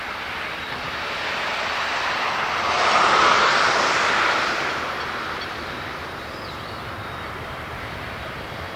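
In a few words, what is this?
jet engine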